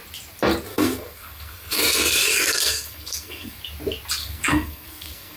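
Eating sounds: metal spoons knock sharply against bowls twice, then a loud slurp of soup lasting about a second, with a few more soft clinks and sips after it.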